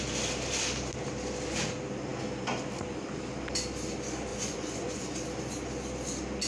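A steady low hum with a few faint, irregular clicks and ticks scattered through it.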